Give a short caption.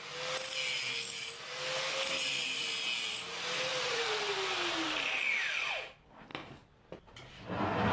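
Angle grinder grinding back a fresh weld on a wrought iron gate. It runs steadily with a held pitch that wavers a little under load.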